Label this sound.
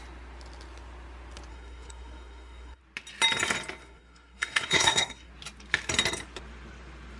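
ice cubes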